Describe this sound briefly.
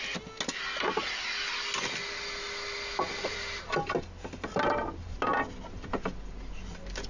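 Framing nail gun driving 90 mm ring-shank nails into a softwood loft frame.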